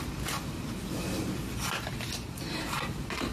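Tarot cards handled and drawn from the deck, making about half a dozen sharp, irregularly spaced snaps and taps as cards are pulled and laid down on the table.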